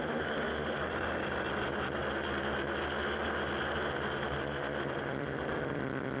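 A quadcopter's electric motors and propellers running steadily in flight, heard close up from a camera mounted on the frame: a loud, even buzz and whine with several held tones.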